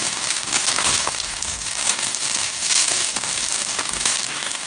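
Tall, dry reeds rustling and crackling as a person pushes through them: a dense, irregular run of snaps and swishes.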